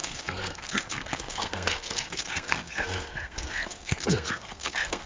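A Jack Russell terrier chasing and nosing a soccer ball across a hard court: a quick, uneven run of taps and scrapes from paws and ball. About four seconds in, a short whine from the dog falls in pitch.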